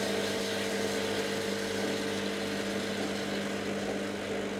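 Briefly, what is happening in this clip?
Rancilio Silvia V6 espresso machine's vibratory pump humming steadily while hot water gushes and hisses out of the group head onto the drip tray. This is a cooling flush to bring the boiler down from steaming temperature to brewing temperature, and the water is still hot enough to throw off lots of steam.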